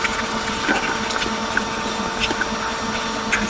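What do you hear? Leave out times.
Charcoal pencil scratching and tapping on drawing paper in short, irregular sketching strokes. Faint, over a low steady hum.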